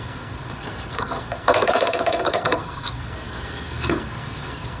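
Small hard parts being handled: a quick run of light clicks and rattles about two seconds in, then a single click, over a low steady hum.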